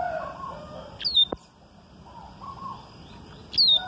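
Caged coleiro-baiano (yellow-bellied seedeater) singing: two sharp, high, downslurred notes, one about a second in and one near the end, with softer, lower warbled notes around them. A single sharp click comes about one and a half seconds in.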